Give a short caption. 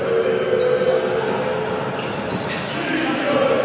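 Basketball being dribbled on a hardwood court during live play, the bounces ringing in a large hall over a steady din of voices.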